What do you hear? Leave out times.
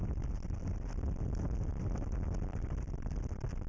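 Wind buffeting a helmet-mounted camera's microphone as a mountain bike runs fast down a dirt trail, with a dense rattle and clatter of the bike over the rough ground.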